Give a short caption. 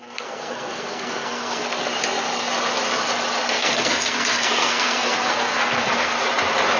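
Lionel toy train locomotive's electric motor and gears running as it pulls tin-plate cars around the track.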